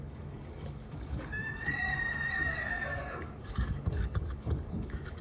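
Newborn Arabian colt foal whinnying: one high call of nearly two seconds, starting about one and a half seconds in and falling slightly in pitch. A few soft hoof thuds on the ground follow.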